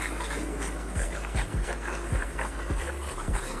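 French bulldogs panting.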